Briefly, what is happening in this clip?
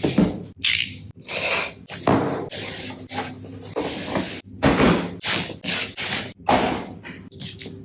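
Cardboard box and paper packaging being opened and handled: a run of irregular rustles, crinkles and scrapes with a few sharp knocks.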